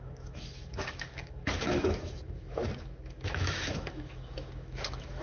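Handling noise from a Stihl MS 661 chainsaw being turned onto its side on a workbench: several irregular short knocks and scrapes as the saw is shifted and set down.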